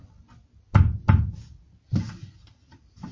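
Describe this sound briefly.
Wooden desk leg knocking against the wall and floor as it is handled into position: a few light knocks.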